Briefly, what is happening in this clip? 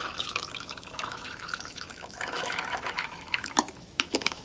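A drink poured from a plastic bottle over ice into a glass mug, with sharp clicks and clinks of the bottle and ice before and after the pour.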